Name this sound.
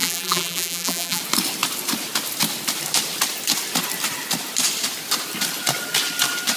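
horse hooves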